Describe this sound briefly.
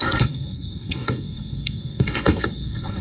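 Scattered plastic clicks and light knocks as a single-serve K-Cup coffee brewer is handled, its lid worked and the machine moved and set down, over a faint steady hum.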